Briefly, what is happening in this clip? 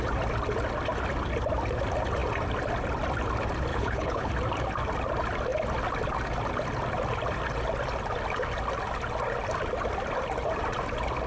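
Shallow, clear river water flowing, heard muffled through a GoPro microphone held underwater: a steady wash with a low rumble and fine crackling.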